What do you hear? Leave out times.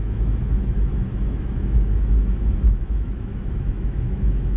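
Steady low rumble of a car driving, heard from inside the cabin: engine and tyre noise on wet asphalt.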